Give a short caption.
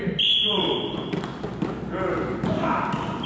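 Basketball practice: indistinct voices over repeated thuds of a basketball on a gym floor.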